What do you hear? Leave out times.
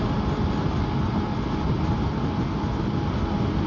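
Suzuki GSX-S750's inline-four engine running at a steady highway cruise, with heavy wind rush over the rider.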